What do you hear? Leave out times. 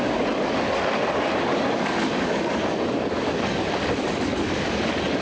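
Union Pacific freight train cars rolling past at close range: a steady rumble and clatter of steel wheels on the rails.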